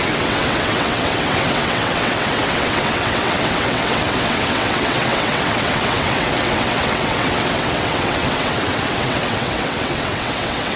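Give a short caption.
Homemade turbocharger-based jet engine running: a loud, steady rush of exhaust with a high turbine whistle.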